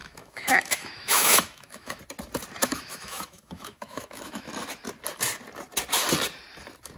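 Cardboard trading-card box being opened by hand: the lid scraping and sliding off, with a louder scrape about one and a half seconds in, then the wrapped packs inside rustling as they are handled.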